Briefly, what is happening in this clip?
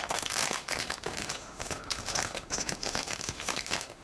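Crunching and chewing of a chocolate-coated wafer bar close to a clip-on microphone.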